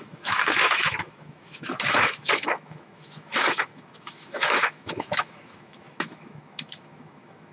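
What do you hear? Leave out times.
Paper envelopes rustling and shuffling in the hands, in several short bursts.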